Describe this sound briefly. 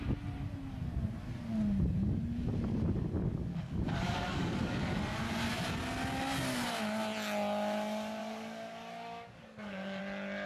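Peugeot 106 S16 rally car's four-cylinder engine revving hard as it passes at speed, its note climbing and dipping several times.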